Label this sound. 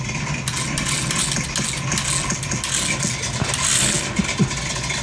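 toy RC car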